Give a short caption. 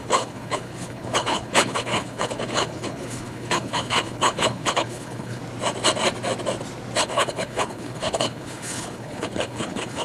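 Amazon Basics fountain pen nib scratching across sketchbook paper in quick hatching and scribbling strokes.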